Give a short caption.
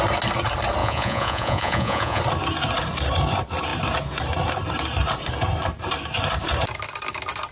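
Vintage 1920 Avanti pencil sharpener cutting a pencil.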